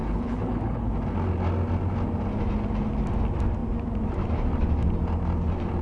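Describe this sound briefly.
Scania OmniCity bus's diesel engine and drivetrain heard from inside the passenger cabin while the bus is under way, with light interior rattles.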